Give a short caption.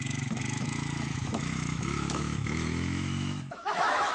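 Small motorcycle engine running as the bike rides by.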